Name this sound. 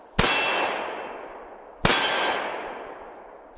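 pistol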